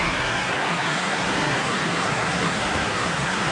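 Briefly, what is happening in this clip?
Water rushing steadily over a low stone weir in a small river, an even rushing noise without a break.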